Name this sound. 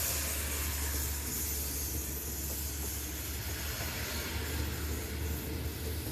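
train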